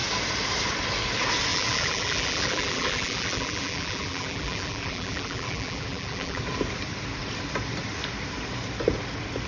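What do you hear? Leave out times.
Onion and tomato masala sizzling steadily in a pot as the freshly added spices cook in, with a few faint taps of a wooden spoon against the pot.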